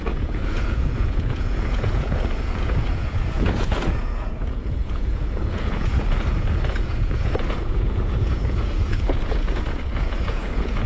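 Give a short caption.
Downhill mountain bike riding fast down a dirt trail: steady wind buffeting the microphone over tyre roar, with frequent short knocks and rattles as the bike runs over rough ground.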